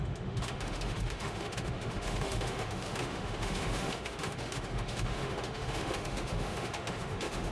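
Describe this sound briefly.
Hail and heavy rain pelting a car's roof and windshield, heard from inside the car: a dense, unbroken clatter of countless small hits.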